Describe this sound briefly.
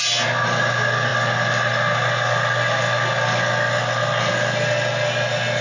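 Centroform EZFORM LV 1827 vacuum former pulling a heated styrene sheet over molds.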